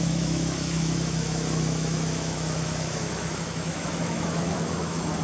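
A motor vehicle engine idling steadily, a constant low hum over an even hiss.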